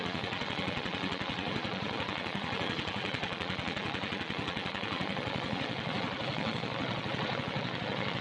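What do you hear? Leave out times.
A sawmill's engine running steadily and loud.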